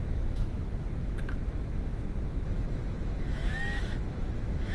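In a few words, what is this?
cordless drill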